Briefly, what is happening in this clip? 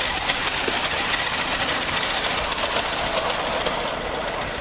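Miniature live-steam locomotive running past with a steady steam hiss over the clatter of the small train on its track.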